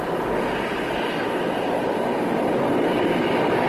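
Mi-24 gunship helicopter flying overhead: a steady noise that grows a little louder toward the end.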